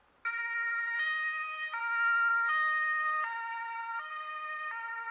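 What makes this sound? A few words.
ambulance siren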